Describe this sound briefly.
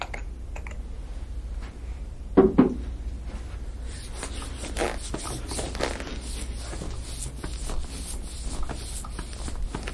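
Hands massaging and working a bare back, skin rubbing on skin.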